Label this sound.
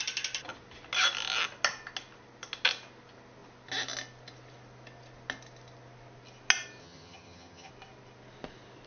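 bicycle hub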